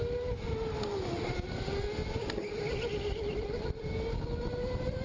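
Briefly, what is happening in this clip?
Electric go-kart's motor whining from the driver's seat, its pitch rising on the straights and dropping into the corners, over a steady rumble of tyres and chassis.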